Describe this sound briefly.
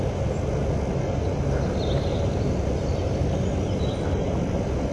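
Steady woodland background noise with a low hum, and a few faint, short, high chirps scattered through.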